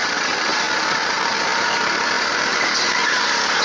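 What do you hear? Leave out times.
Go-kart engine running under throttle as the kart laps through corners, with tyre squeal as it slides.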